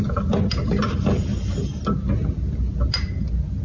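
A small spoon clinking and scraping against a glass measuring cup as mustard is scooped into a honey-vinegar dressing and stirred, in irregular light clicks.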